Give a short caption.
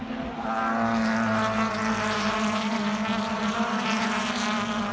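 A large pack of BTCC touring cars passing in a close train, many turbocharged 2.0-litre four-cylinder engines overlapping.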